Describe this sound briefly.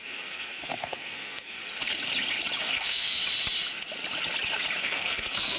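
A diver's breathing gear underwater.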